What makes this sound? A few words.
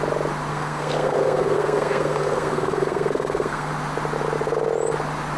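frog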